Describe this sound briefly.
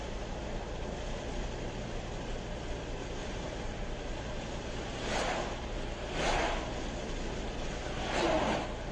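Steady road and engine noise of a car cruising on a highway, heard inside the cabin, with a low steady hum underneath.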